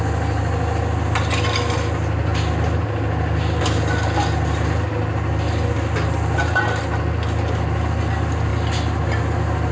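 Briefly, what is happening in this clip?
Diesel engine of a Caterpillar wheeled material handler running steadily, with scattered clanks of scrap metal.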